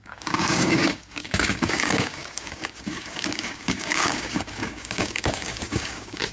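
Packing tape on a cardboard box being cut and ripped open, then the cardboard flaps scraped and pulled back in a run of rasping, crinkling strokes, the loudest about half a second in.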